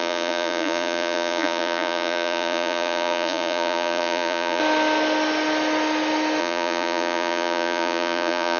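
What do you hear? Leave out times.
Elite hot-air popcorn maker running while roasting peanuts without oil: a steady motor whine and rush of blown air, holding one pitch.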